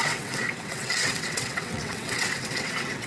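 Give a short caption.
Scattered soft crackles and rustles, like dry plant matter being crushed or handled, over a faint steady high whine.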